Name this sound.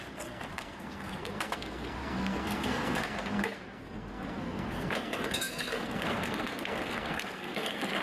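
toy motorbike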